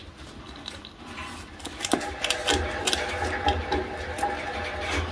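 A degu gnawing and chewing seeds from a parsley-and-seed treat bell: faint, irregular crunching clicks, busiest through the middle.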